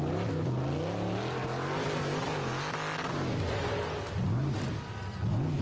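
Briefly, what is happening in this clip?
A rock bouncer buggy's engine being revved hard, over and over, as it claws up a steep, loose dirt hill.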